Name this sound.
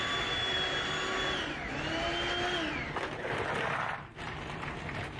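vacuum cleaner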